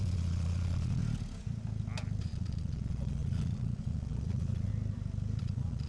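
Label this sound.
off-road buggy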